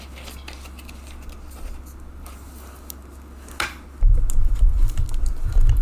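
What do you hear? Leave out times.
Scattered light clicks and taps.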